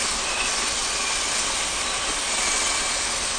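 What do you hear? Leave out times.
Stained-glass grinder running, its wet diamond bit grinding the edge of a piece of glass with a steady gritty hiss and a faint motor whine.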